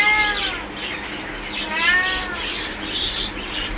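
White Persian kittens meowing twice, each meow a short call that rises and then falls in pitch, the second coming about two seconds after the first.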